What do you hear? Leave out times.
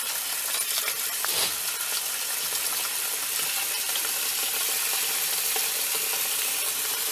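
Water from a kitchen tap running in a steady stream into a metal cooking pot, filling it to cover the meat, with a couple of light knocks against the pot.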